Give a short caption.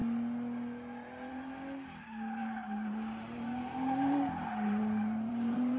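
A car drifting with its tyres spinning and screeching.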